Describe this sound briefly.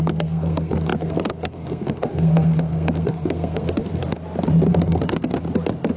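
Heavy rain drumming on an umbrella overhead, a dense, irregular patter of drops.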